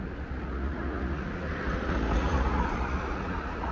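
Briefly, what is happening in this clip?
Road traffic going by on the street.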